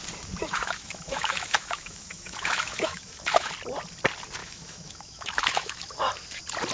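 Hands splashing and sloshing in a shallow muddy ditch while groping for fish by hand, in irregular bursts of small splashes.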